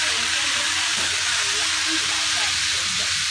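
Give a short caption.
N-scale model trains running on the layout's track, heard as a steady rolling hiss over a low hum.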